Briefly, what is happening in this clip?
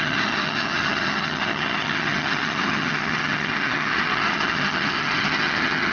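Boeing 737 twin jet engines running at low taxi thrust: a steady jet roar with a high whine, growing louder as the airliner approaches and rolls past close by.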